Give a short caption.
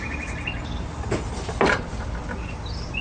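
Kitchen handling sounds: scattered light clicks and knocks of utensils and dishes.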